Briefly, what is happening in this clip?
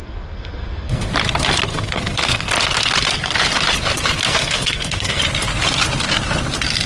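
A car tyre crushing assorted objects in a run of short clips, small plastic sauce cups among them. The sound is a series of sharp cracks, crunches and breaking plastic.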